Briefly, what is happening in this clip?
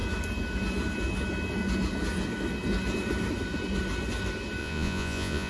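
Loaded open-top hopper cars of a Union Pacific limestone train rolling past: a steady rumble of wheels on rail, with a faint steady high ringing tone held over it.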